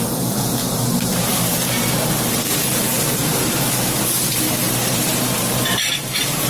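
Meat sizzling on a hot cooking stone (pierrade), a steady frying hiss, with a couple of brief clicks about four and six seconds in.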